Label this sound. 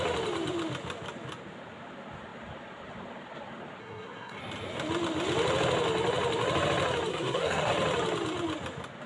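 sewing machine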